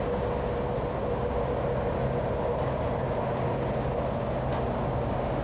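Steady rumble of road traffic, a continuous rush with a faint engine hum in it.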